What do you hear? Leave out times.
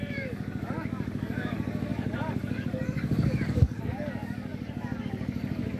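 An engine running steadily with a fast, even putter, under scattered shouts and calls from players and onlookers.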